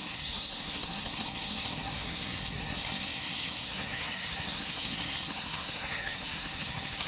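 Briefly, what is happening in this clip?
Homemade belt-driven circular sawbench ripping jackfruit wood into boards: a steady engine drone under the loud hiss of the blade cutting. The low engine note changes a few times as the load of the cut varies.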